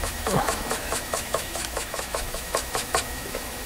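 A small stiff-bristled brush scrubbing a phone circuit board, faint quick scratchy strokes about six a second that stop near the end. It is cleaning leftover solder off the power-button pads so the new button will sit flush.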